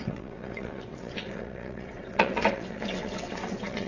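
Coolant pouring in a steady stream from the open engine-block drain of a Toyota 1FZ-FE engine into a drain pan. A couple of sharp clicks come about two and a half seconds in.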